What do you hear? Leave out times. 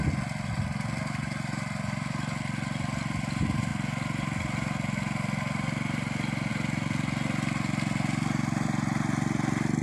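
Two-wheel power tiller's engine running steadily under load while puddling a flooded paddy field, growing louder as it comes closer.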